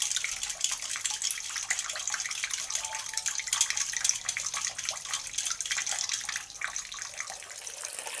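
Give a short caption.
Steady rush like running water, with many small scraping clicks from a hand peeler shaving skin off raw potatoes.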